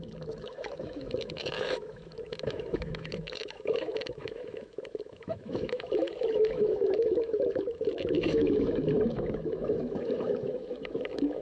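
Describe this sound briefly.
Muffled underwater water noise picked up by a submerged camera.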